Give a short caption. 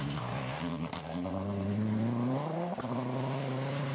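Rally cars racing on a gravel stage, engines revving hard with the pitch falling and climbing again several times as the drivers lift off and accelerate through the gears, over the hiss of tyres and gravel.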